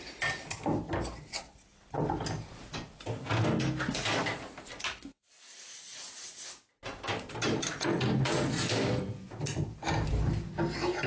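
Steel bench vise being worked and sheet metal handled and clamped between its jaws: a run of irregular metal knocks, clicks and scrapes. The sound cuts out to dead silence for about a second and a half near the middle.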